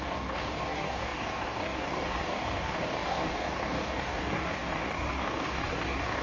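Turbocharged diesel engine of a 1974 Mercedes-Benz 1620 bus idling steadily, heard close up at its open engine bay.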